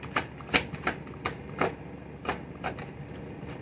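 A tarot deck being shuffled and handled by hand: a string of soft, irregular card clicks and snaps, roughly two or three a second.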